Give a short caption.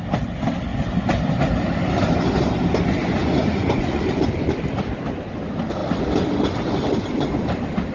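Passenger train hauled by a PKP EP07 electric locomotive passing close by, growing louder as it approaches, its coaches' wheels clattering rhythmically over rail joints.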